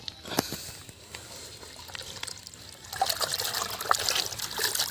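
Water splashing and trickling: a sharp splash right at the start and another just before half a second in, then a busier stretch of splashing and dripping from about two and a half seconds in until near the end.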